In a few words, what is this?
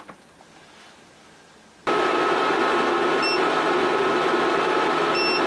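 air conditioner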